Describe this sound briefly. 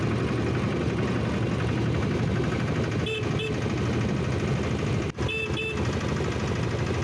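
Railway motor trolley running along the track with a steady loud noise.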